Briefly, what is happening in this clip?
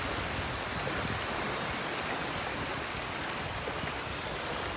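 Small Gulf of Mexico waves lapping and washing on the beach, with wind on the microphone.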